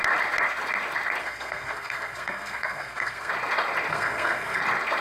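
Audience applauding, with a few louder single claps standing out over the first few seconds.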